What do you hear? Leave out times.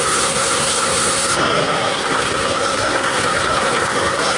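Gravity-feed compressed-air spray gun hissing steadily as it sprays a coating, with a faint steady whistle in the hiss.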